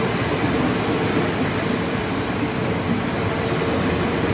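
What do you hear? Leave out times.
ITX-Saemaeul electric multiple unit pulling slowly into the platform and rolling past close by, its wheels rumbling steadily on the rails.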